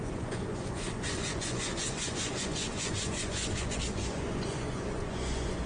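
Ink brush working back and forth on paper, a faint rapid run of scratchy strokes, about six a second, from about half a second in until past the middle.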